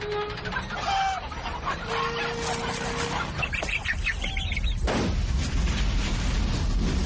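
Crated chickens squawking and clucking, with a sharp thump about four and a half seconds in and a low rumble after it.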